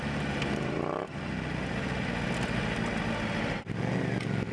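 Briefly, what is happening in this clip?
Suzuki GSX-R750 inline-four engine running under way, its note rising and falling with throttle and gear changes.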